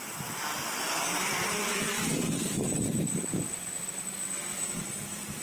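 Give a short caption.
Home-built quadcopter's four electric motors and propellers running with a steady high whine.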